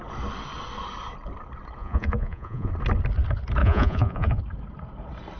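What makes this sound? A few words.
speargun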